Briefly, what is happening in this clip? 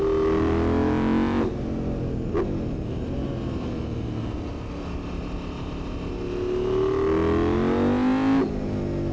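KTM 890 SMT's 889 cc LC8c parallel-twin engine under way.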